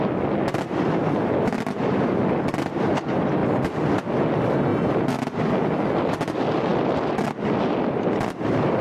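Daytime aerial fireworks bursting overhead: a dense, continuous rattle of rapid small reports, with louder sharp bangs about once a second.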